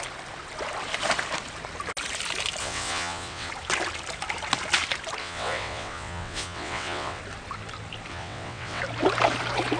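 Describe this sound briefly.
Water trickling and splashing.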